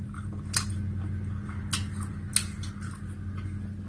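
Eating sounds close to the microphone: a few sharp, wet mouth clicks and smacks while chewing, over a steady low hum.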